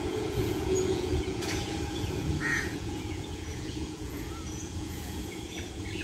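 Distant electric multiple unit (EMU) local train running away, its low rumble slowly fading. Birds call over it, with a crow cawing near the end.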